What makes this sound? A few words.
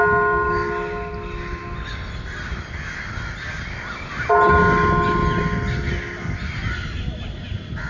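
bell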